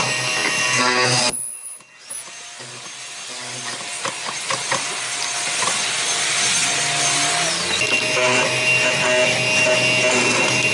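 A power tool working wood, with steady whining tones over dense noise. It cuts out abruptly about a second in, then builds back up gradually, and a different steady pitch sets in about two-thirds of the way through.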